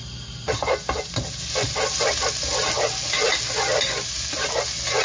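Minced garlic sizzling in hot oil in a nonstick pot, stirred with a wooden spatula. The sizzle starts about half a second in and builds, with frequent short crackles and spatula scrapes.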